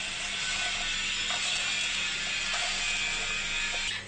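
Sweet corn kernels being tossed and mixed by hand on a steel plate with their flour and spice coating: a soft, continuous rustle and rattle of kernels against the metal, with a few faint ticks.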